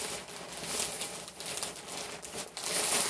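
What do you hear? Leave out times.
Plastic packaging bags crinkling and rustling as they are handled and unfolded, in irregular bursts.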